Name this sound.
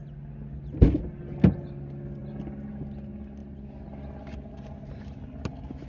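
engine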